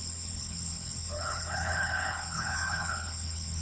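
A rooster crowing once, one call of about two seconds starting a little over a second in, over a steady high-pitched drone of insects.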